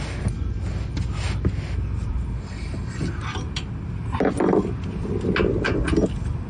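Clinks and knocks of metal hardware worked by hand as a pin is pulled from the steering box's bottom mounting hole and a bolt is fitted. Two sharp metal knocks come about halfway through, followed by a brief scraping rub.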